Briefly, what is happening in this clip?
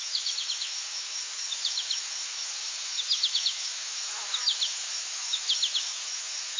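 Insect chorus.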